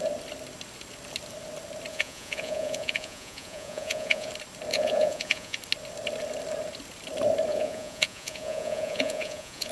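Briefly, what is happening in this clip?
Underwater sound picked up by the camera.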